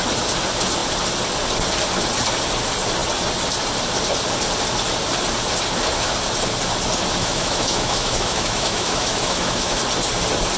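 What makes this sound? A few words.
rain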